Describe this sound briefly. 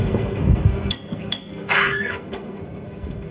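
Sharp metal clicks and clinks as a steel chuck key is fitted and turned in a four-jaw lathe chuck holding a piston.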